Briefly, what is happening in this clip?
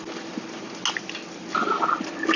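A spoon stirring thick tomato sauce in a stainless steel pan.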